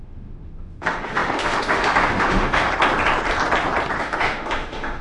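Audience applauding, starting about a second in after a short pause and dying away near the end.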